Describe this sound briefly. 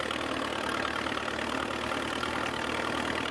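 Engine of a vintage steel-wheeled tractor running steadily while it pulls a plough through the soil.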